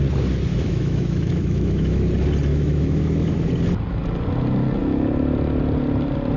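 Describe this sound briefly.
200cc ATV's single-cylinder four-stroke engine running under load, heard from on board.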